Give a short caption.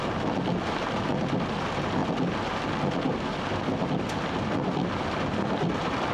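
Heavy rain beating on a moving car, heard from inside the cabin, together with the tyres running through water on the road surface: a steady, dense noise with no let-up.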